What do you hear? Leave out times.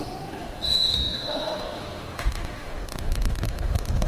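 Basketball game on a hardwood gym court: the ball bounces and thuds repeatedly.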